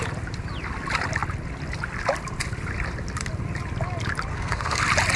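Water sloshing and splashing, with scattered small clicks and knocks over a steady low rumble; a louder splash comes about five seconds in.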